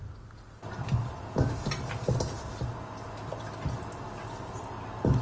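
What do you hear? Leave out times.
Raw marinated chicken being squeezed and turned by hand in a stainless steel bowl: wet squelching with irregular soft knocks of meat against the bowl, over a steady faint hum.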